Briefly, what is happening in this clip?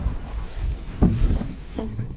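Canoe paddling: a wooden paddle dipping and pulling through still water, with splashes and knocks against the canoe, over wind rumble on the microphone.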